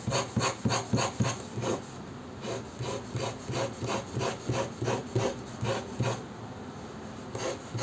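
Fountain pen nib scratching across paper in quick back-and-forth hatching strokes, about four a second, with a couple of short pauses. The pen is being put through a fast-stroke test for skipping while its ink is still starting to flow.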